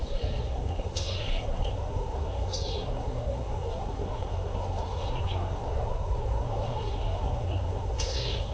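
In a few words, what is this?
bird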